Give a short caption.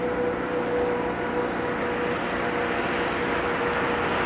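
The two-stroke 14D40 diesel engines of a 2M62U two-section locomotive running under load as it hauls a freight train, a steady engine drone with a clear hum.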